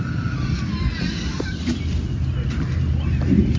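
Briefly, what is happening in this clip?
Low wind and handling rumble on a phone microphone.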